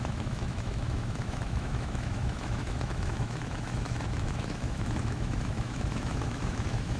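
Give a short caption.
Heavy rain falling steadily on an umbrella held overhead.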